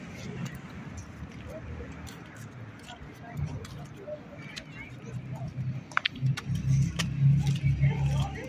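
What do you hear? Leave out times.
Outdoor background of people talking at a distance.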